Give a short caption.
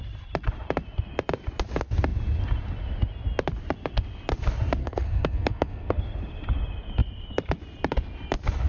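Aerial fireworks barrage: rapid, overlapping bangs and cracks of bursting shells over a continuous low rumble, with whistling shells giving slowly falling whistles again and again.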